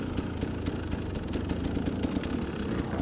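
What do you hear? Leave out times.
KTM enduro dirt bike engine heard from the rider's own bike, revving up and down repeatedly with stretches held at a steady pitch as it climbs off-road.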